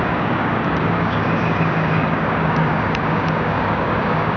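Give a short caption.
Steady distant road traffic heard from high above, an even hiss without distinct passing vehicles.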